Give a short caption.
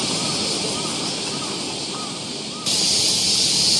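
Crows cawing.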